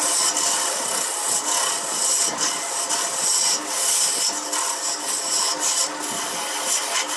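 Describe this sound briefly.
Wood lathe running with a steady motor hum while a hand-held turning tool cuts into the spinning wooden blank, a continuous scraping hiss with frequent short ticks.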